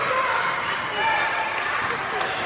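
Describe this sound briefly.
Basketballs bouncing on a hardwood gym court during a youth basketball game, amid a steady din of many overlapping voices from players and spectators, echoing in a large gym.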